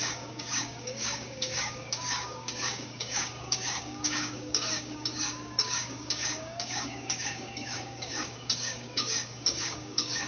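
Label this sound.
metal file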